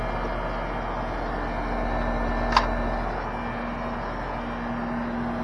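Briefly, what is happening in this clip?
Air conditioner condensing unit running with a steady hum.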